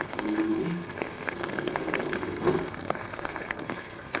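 Ariete electric moka pot gurgling and sputtering as the brewed coffee bubbles up into its open top chamber: a dense, irregular run of small pops and crackles, the sign of the brew coming through at the end of the cycle.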